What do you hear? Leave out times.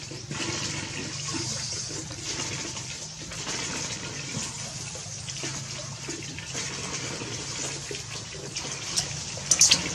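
Water splashing and sloshing in a plastic basin as a baby monkey is washed by hand.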